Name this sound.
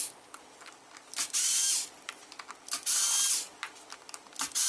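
cordless screwdriver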